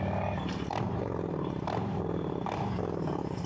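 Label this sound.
motorcycle engine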